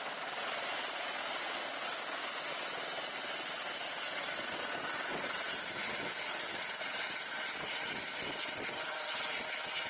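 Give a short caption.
Airbus EC120B Colibri helicopter running on the ground, its Turbomeca Arrius 2F turboshaft engine and main rotor turning: a steady high turbine whine over the dense rotor and exhaust noise.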